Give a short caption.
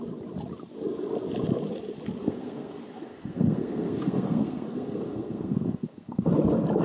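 Muffled water sloshing and gurgling around an iPhone in a waterproof case, recorded while it moves underwater. The sound comes in irregular surges.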